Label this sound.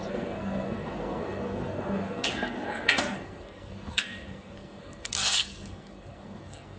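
pipe bending machine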